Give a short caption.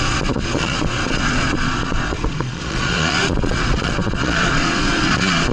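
Honda CR250 two-stroke motocross bike heard from onboard as it is ridden around a dirt track, the engine revving up and falling away again and again as the rider works the throttle and gears. Wind noise sits over it throughout.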